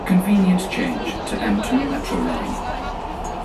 waiting for my train and traveling one stop. (sony d50)
Warszawa, Poland, November 2015